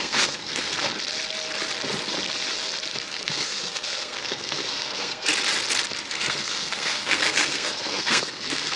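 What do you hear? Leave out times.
Christmas wrapping paper being ripped and crumpled off gift boxes by several people at once.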